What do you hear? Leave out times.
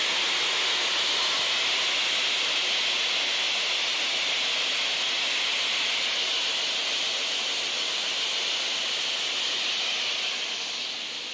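Multi-blade bridge block cutting machine's circular saw blades cutting through a stone block.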